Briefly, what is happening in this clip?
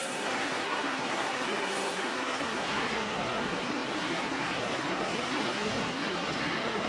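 Union Pacific double-stack container train's well cars rolling past at close range: a steady, loud rumble of steel wheels on rail with clicks over the joints and brief high wheel squeals now and then.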